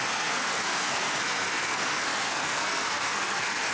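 Floodwater rushing down a garage entrance ramp and pouring into a flooded underground garage: a steady, loud rush of water.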